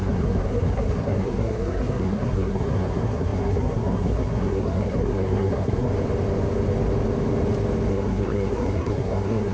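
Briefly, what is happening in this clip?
Steady road and engine drone of a car cruising on a highway, heard from inside the cabin while driving through a road tunnel.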